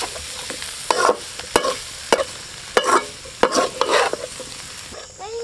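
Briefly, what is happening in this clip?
A metal spatula stirs cauliflower and scrambled egg in a sizzling metal pan, first with scraping strokes.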